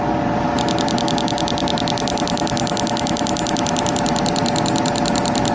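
New race fuel injector clicking open and shut on a pulse tester, a fast, even train of light clicks at about ten a second. It starts about a second in and stops near the end. The clicking is quiet, which the owner puts down to the new injector's tight pintle and strong spring.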